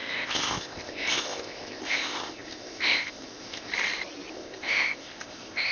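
Water hissing as it sprays from a leaking pipe, played backwards, surging louder about once a second.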